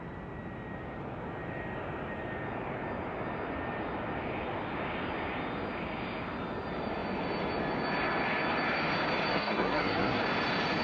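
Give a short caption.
A Boeing 747-400F freighter arriving, its four jet engines making a steady rushing noise with a high whine on top.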